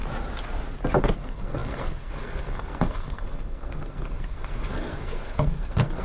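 Knocks and scrapes of hands and boots on a wooden ladder and rock while climbing, heard close up: a handful of sharp knocks scattered through it over a steady low rumble.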